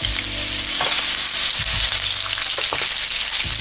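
Chopped garlic and ginger sizzling and crackling in hot mustard oil with cumin and fenugreek seeds in a wok, stirred with a wooden spatula, with a few scrapes. A low steady hum comes in just after the start.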